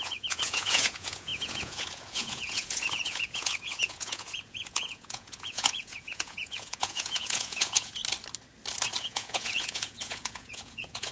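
Three-week-old chicks peeping softly in quick little runs, with light scratching and pecking on newspaper.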